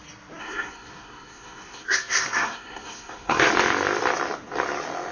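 Spring door stop being batted by a puppy: a few short sharp clicks about one and a half seconds in, then a buzzing twang of the spring about three seconds in that dies away over a second or so.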